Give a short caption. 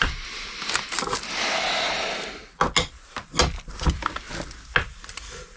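Wrench and crankshaft-installer puller clicking and knocking against the aluminium crankcase as the crankshaft is drawn into a Honda AF05 engine case half: a short rushing noise.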